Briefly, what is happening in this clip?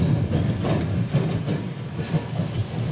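Vintage Melbourne electric tram No. 670 rolling slowly over yard trackwork, its steel wheels clicking and knocking over rail joints and points above a low running rumble.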